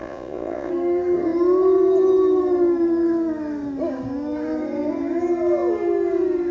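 Wolves howling together: several long, overlapping howls that slide slowly up and down in pitch.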